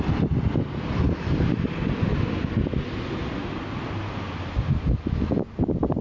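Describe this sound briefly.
2006 Dodge Ram 1500 pickup's engine idling, with wind buffeting and handling noise on the microphone for most of the first three quarters; in the last part the idle comes through as a steady, even low hum.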